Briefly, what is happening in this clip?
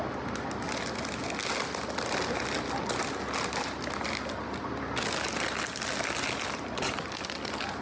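Cardboard box flaps and a plastic-wrapped package being handled by hand, with irregular crinkling and rustling of the plastic wrap.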